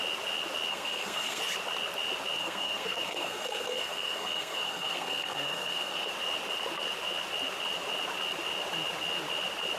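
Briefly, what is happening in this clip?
A stream running steadily.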